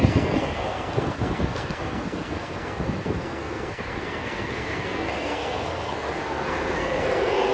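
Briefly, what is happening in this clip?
Outdoor traffic noise with wind buffeting the microphone.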